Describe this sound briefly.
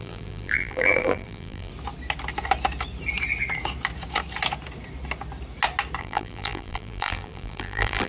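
Clicks and taps of hard plastic and metal as AA batteries are pressed into a toy cow's battery compartment and the cover is fitted, with low rubbing and knocking from handling the toy.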